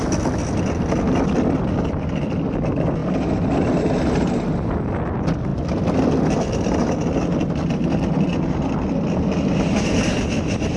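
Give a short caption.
Skyline Luge cart rolling down the track: a steady rumble from its wheels, with wind buffeting the microphone.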